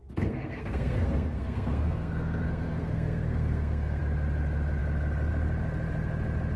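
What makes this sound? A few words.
truck engine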